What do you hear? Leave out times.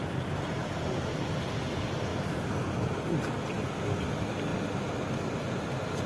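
Inside a BKM 32100D trolleybus under way: a steady rumble of tyres and road, with the electric traction drive whining.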